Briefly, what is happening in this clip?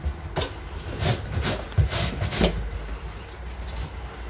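Handling noise from a handheld camera on the move, with a low rumble and a string of knocks and thumps.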